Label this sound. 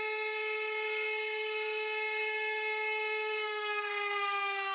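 air-raid siren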